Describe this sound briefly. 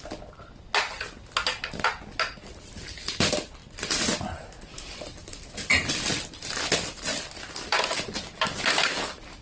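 Wrapping paper crinkling and tearing as a small present is unwrapped by hand, in short irregular rustles.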